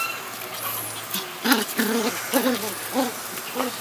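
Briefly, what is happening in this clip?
Puppies making play noises.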